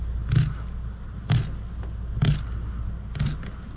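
Tip of a fillet knife clicking down a longnose gar's backbone, four short clicks about a second apart; the clicks tell that the blade is riding on the backbone, which is how the spine is found for the fillet.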